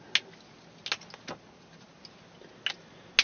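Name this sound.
marker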